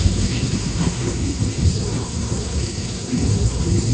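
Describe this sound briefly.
Outdoor ambience: a steady, high insect drone under a low, uneven rumble, with a few faint, short bird chirps.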